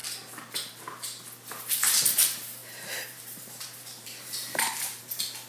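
Scattered light clicks and taps of a Dalmatian running on a hardwood floor after a thrown ball, with a louder cluster about two seconds in and another near the end.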